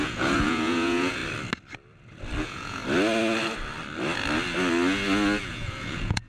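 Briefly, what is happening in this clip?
A Honda motocross bike's engine, heard from on the bike, revving hard and rising and falling in pitch through the gears. The throttle is chopped briefly a few times.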